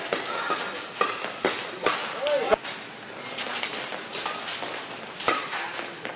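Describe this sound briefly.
Badminton rackets striking the shuttlecock again and again through fast doubles rallies; the smashes give sharp cracks like a pistol shot. Players' shouts and calls come in between the strokes.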